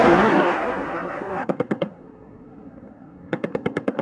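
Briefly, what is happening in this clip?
AH-64 Apache attack helicopter firing on a range.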